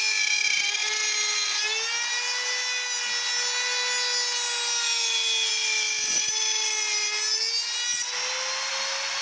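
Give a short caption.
Hand-held router running at full speed while cutting dovetails through a dovetail jig's comb template, a high steady whine that wavers and dips in pitch.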